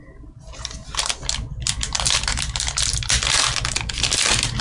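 A 2019 Panini Select football card pack's plastic wrapper crinkling and tearing as it is ripped open by hand. It starts about a second in as a dense run of rustles, with the loudest crackles toward the end.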